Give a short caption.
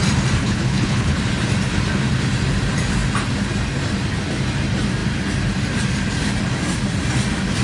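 Freight train cars rolling past a grade crossing, a steady low rumble heard from inside a stopped car.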